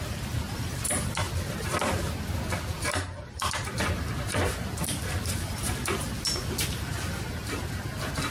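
Irwin utility knife blade, and then a chisel, cutting off protruding wooden veneer splines at a mitred corner: about a dozen irregular, sharp clicks and snaps as slivers of veneer break away.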